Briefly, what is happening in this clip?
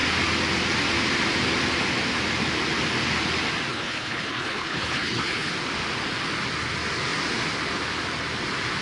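Light aircraft's engine and propeller with heavy wind rush, heard from inside the cockpit on approach to landing.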